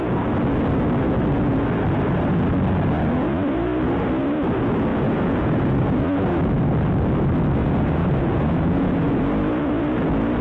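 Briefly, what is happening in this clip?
Supermoto race motorcycle's engine at racing speed, its pitch climbing and falling again and again as the rider accelerates through the gears and backs off for corners, heard from a helmet camera. Loud throughout.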